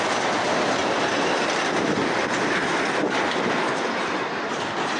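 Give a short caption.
Loaded freight train of hopper cars and boxcars rolling past close by, a steady rumble with the wheels clicking over the rail joints.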